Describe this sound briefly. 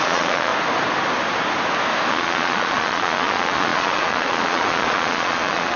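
Steady rushing background noise, even in level, with no distinct events.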